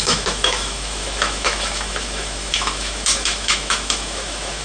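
Hot oil in a non-stick frying pan crackling faintly: about a dozen scattered, irregular ticks and pops.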